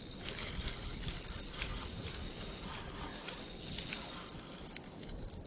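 Steady high-pitched insect drone, like a cricket or cicada, over a low rumbling noise.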